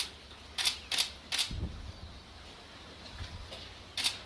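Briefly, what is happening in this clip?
A series of short, sharp clicks.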